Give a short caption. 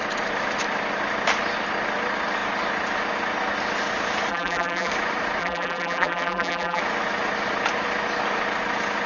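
A steady mechanical hum like an idling engine, holding one pitch throughout.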